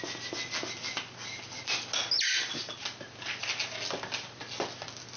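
Partly inflated 160 latex twisting balloon handled between the fingers: faint rubbing and small clicks, then a single short squeak falling in pitch a couple of seconds in.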